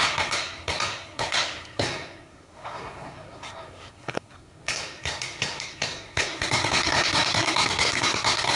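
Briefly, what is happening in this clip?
Paintball markers firing.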